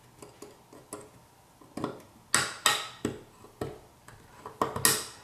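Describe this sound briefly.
Small metal clicks and clinks as the metal clamps of the processor's X-shaped heat-sink bracket are worked loose from the back of an Xbox One X main board with a small hand tool.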